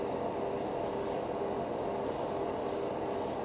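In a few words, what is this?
airbrush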